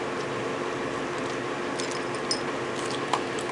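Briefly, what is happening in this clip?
Dachshund eating dry kibble from a ceramic bowl.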